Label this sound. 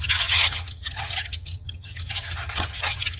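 paper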